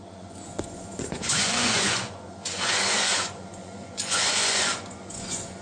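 Belt-linked table-lift mechanism of a homemade laser cutter being run, with its belt and bearings whirring in three short runs, each under a second, after a few light clicks.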